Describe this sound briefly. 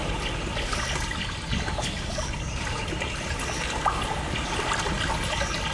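Small lake waves lapping and trickling against the shore in a steady wash.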